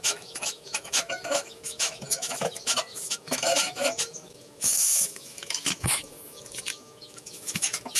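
Roller chain and steel sprockets handled and fitted by gloved hands: scattered light metal clicks, rattles and rubbing. A short, loud hiss comes about five seconds in, followed by a sharp click.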